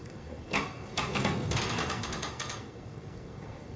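Two office chairs on casters pushed apart and rolling across a hard floor: a short burst as they push off, then the wheels clatter rapidly for about a second and a half before dying away.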